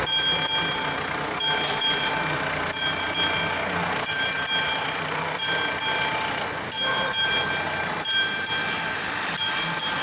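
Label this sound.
crossing bell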